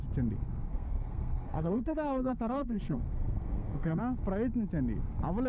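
Steady low engine and wind rumble from a motorcycle under way, under a man's voice talking in short stretches with pauses between them.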